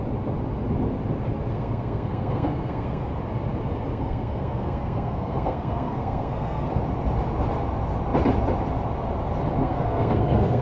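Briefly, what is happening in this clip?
Sotetsu 12000 series electric train running, heard inside a motor car fitted with a Mitsubishi IGBT-VVVF drive: steady wheel and rail noise with a faint motor whine.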